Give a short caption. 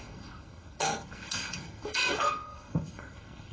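Metal pot and utensils clinking and clattering as the cooked curry is taken off the stove: about seven separate knocks, some with a brief metallic ring.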